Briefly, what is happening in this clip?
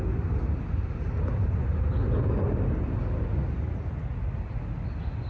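Outdoor yard ambience: a steady low rumble.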